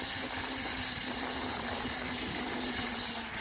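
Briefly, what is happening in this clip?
Mountain bike being ridden, heard from a phone mounted on the bike: a constant wash of wind and tyre noise with frequent knocks and rattles from bumps.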